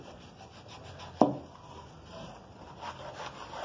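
A cloth rubbing over a white-primed MDF crate in a series of short wiping strokes, as the crate is cleaned rather than sanded. About one and a half seconds in there is one sharp knock.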